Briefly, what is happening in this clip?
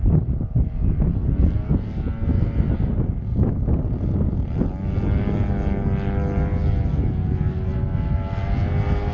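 EF Extra 300 model aerobatic plane's 50cc two-stroke gas engine and propeller in flight.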